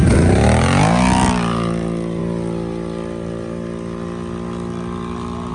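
Off-road drag racers' engines launching from the start line. A sudden loud burst as the throttle opens, then the engine pitch climbs for about a second and a half and settles into a steady, quieter drone at full throttle.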